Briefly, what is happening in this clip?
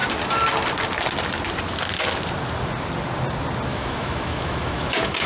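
Food-stall prep handling noises: a plastic bag rustling and scattered light knocks.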